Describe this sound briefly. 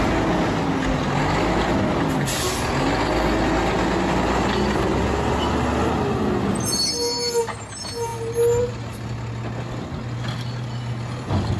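Mack LEU garbage truck's engine revved hard and let fall again and again while the McNeilus MA side loader's hydraulic arm lifts and dumps carts, with metallic clanks from the arm and cart.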